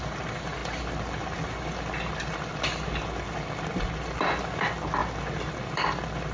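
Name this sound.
stirring pot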